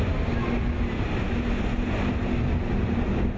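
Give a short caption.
Steady propeller drone from a six-ship formation of radial-engine T-6 Texan-type trainers flying overhead, with low wind rumble on the microphone.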